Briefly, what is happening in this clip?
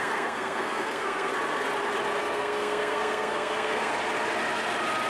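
DR class 232 'Ludmilla' diesel locomotive.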